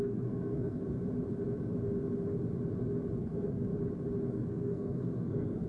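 Boeing 737-500's CFM56 engines running at taxi power, heard inside the cabin as a steady low rumble with a steady hum on top, no spool-up.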